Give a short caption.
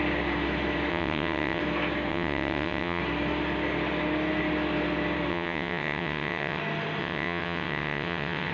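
Wheeled walking excavator's diesel engine running steadily while its hydraulics move the legs and boom.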